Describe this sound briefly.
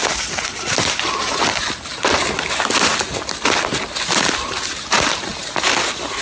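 Footsteps crunching through dry leaf litter and twigs on a forest floor at a walking pace, as a continuous run of irregular crackles with a few sharper snaps.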